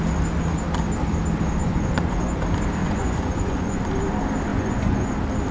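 Insects chirping in a high-pitched, evenly pulsing trill of several chirps a second, over a steady low rumble of road traffic.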